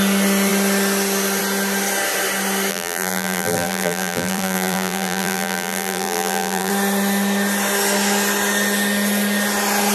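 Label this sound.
orbital sander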